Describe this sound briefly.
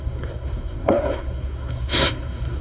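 Eating-show sounds as a drink is sipped from a takeout paper cup and swallowed.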